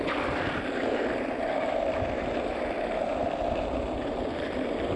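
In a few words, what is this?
skateboard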